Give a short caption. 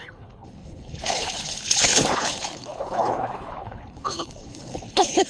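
Water splashing and sloshing.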